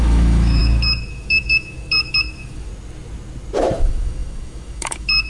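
Multimeter continuity tester giving short high beeps in broken clusters as the probes touch the pins of an iPhone XS Max's sensor flex cable. The beeping shows the pins are shorted together, the water-damage short behind the phone's boot loop. A single sharp click comes near the middle.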